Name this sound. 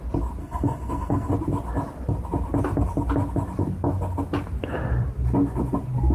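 charcoal drawing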